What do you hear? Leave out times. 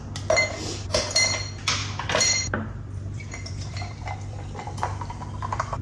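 Ice cubes clinking into a glass jar.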